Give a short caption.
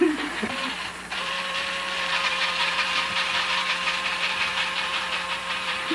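Electric hand mixer running with its beaters in a bowl of nearly whipped cream.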